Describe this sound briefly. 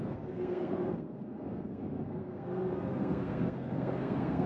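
A steady rumbling noise that grows gradually louder.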